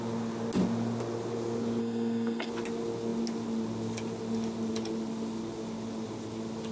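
Hand-tool work on a ride-on car's differential held in a vise: one sharp click about half a second in, then a few faint light ticks as an Allen key is fitted into the screws of the diff case, over a low steady hum.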